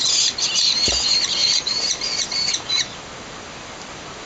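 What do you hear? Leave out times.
Kestrel chicks giving food-begging calls as a parent arrives at the nest: a rapid series of high, shrill calls that build up and grow louder.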